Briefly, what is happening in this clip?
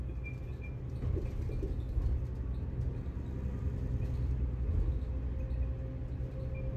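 Cabin sound of a 2005 New Flyer DE40LF diesel-electric hybrid bus driving: a steady low rumble from the drivetrain and road, with a whine that rises and falls slightly and occasional rattles.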